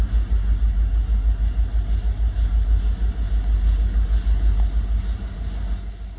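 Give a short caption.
Deep, steady rumble of an approaching Norfolk Southern freight train's diesel locomotives, pulsing evenly.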